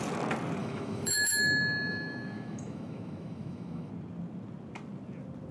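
Bicycle bell rung with two quick strikes about a second in, its bright tone ringing on for about a second.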